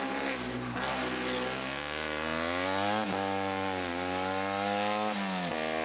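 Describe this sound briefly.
Small historic racing car of the up-to-850 cc class, a Fiat 500 type, accelerating hard uphill.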